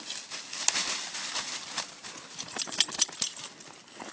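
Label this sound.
leaves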